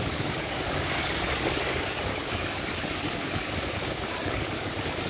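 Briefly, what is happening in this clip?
Steady rain and passing traffic on a wet city street: cars and auto-rickshaws driving through.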